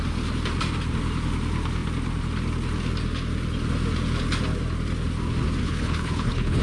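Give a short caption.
Tractor engine running steadily while it pulls a McCormick-Deering grain binder through standing wheat, with the binder's cutting and tying mechanism clicking and clanking irregularly over the engine drone.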